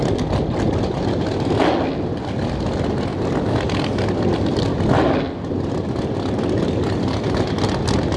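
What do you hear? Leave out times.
Loud, choppy idle of big race engines on no-prep drag cars at the starting line, rapid and crackly.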